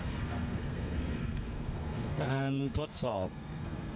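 Steady engine and road noise inside the cab of a Mitsubishi 2500 cc pickup cruising on a highway. A man's voice starts a little past halfway.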